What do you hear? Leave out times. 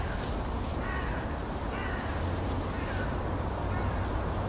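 Open-air festival ambience: a steady low rumble under an even background hiss.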